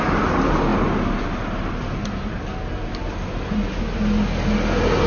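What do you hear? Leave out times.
A motor vehicle's engine running in the background, a low hum that swells and fades a little, with a few faint clicks.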